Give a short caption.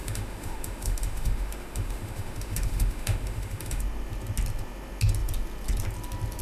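Typing on a computer keyboard: irregular keystrokes.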